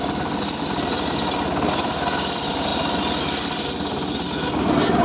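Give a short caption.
A homemade table circular saw rips trembesi (rain tree) planks lengthwise. It runs steadily throughout and grows louder each time a board is pushed into the blade, in several passes.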